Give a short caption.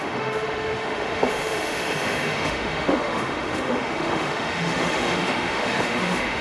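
A train of 1980s InterCity passenger coaches running past close by.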